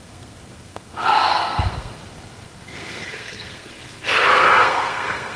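A woman crying quietly without words: three shaky breaths and sniffs, the loudest a heavy breath about four and a half seconds in.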